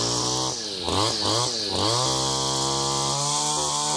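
Chinese-made two-stroke brush cutter engine revved on the throttle: several quick rising-and-falling blips, then held at high revs for about two seconds near the end.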